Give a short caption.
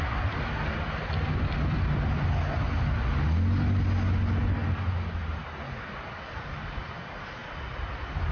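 Road traffic passing close by over a steady low rumble.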